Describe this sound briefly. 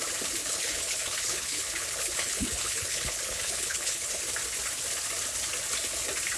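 Small waterfall pouring in a steady rushing splash, heard from right under the falling water, with occasional low thumps.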